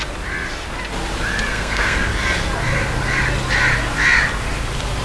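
A crow cawing repeatedly: a run of about eight short caws, roughly two a second, fading out a little before the end.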